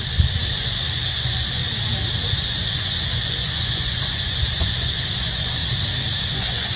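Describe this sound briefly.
Steady, unbroken high-pitched drone of insects in the woodland, with a low rumble underneath.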